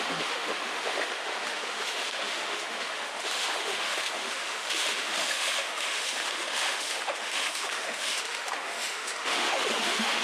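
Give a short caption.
Shallow hot spring creek water running and lapping close by.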